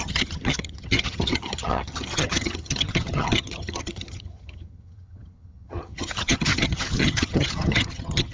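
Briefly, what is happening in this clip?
Dry grass rustling and scraping against a dog's collar-mounted camera as the dog pushes and noses through it, in three long stretches of dense crackling broken by brief pauses.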